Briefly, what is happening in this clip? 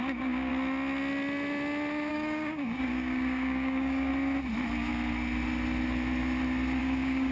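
Formula BMW single-seater's 1.2-litre BMW motorcycle four-cylinder engine at high revs under power, heard onboard.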